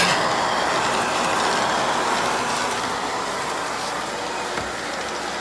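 Silvercrest robot vacuum cleaner running with a steady mechanical noise from its suction fan and brushes. A short, sharp sound about a quarter of half a second in is the loudest moment.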